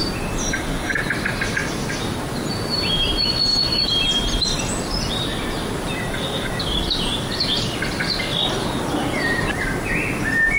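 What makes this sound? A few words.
songbird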